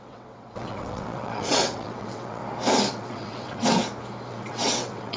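A man breathing hard through his nose while eating: four loud, noisy snorting breaths, about one a second, over chewing.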